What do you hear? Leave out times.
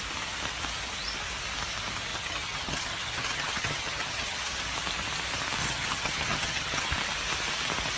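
Steady rain falling, an even hiss of raindrops.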